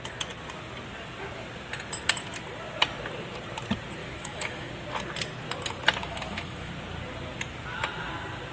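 Irregular sharp metallic clicks and clinks of the steel gears and shafts of a Kubota B6001 tractor transmission being handled and turned in the open gearbox case, with a few louder taps.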